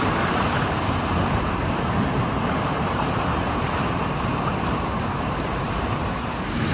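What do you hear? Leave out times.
Small sea waves washing and lapping over rocks and sand, with wind.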